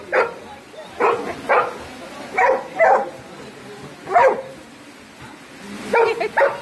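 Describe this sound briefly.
A young yellow Labrador retriever barking: about ten short barks, often two in quick succession, with pauses between the pairs.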